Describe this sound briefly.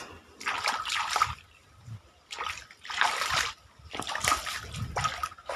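Hands splashing and scooping in a shallow muddy field channel, in about four irregular bursts of sloshing water.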